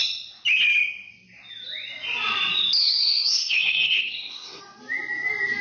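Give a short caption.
Orange-headed thrush singing.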